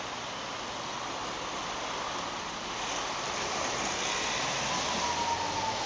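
Road traffic driving through a city intersection, cars and vans passing close by. From about halfway a thin whine rises out of the noise and slowly falls in pitch.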